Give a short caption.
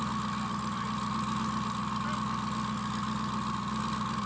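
Twin-turbo Dodge Demon's V8 running steadily with no revving: an even low rumble with a steady higher tone on top.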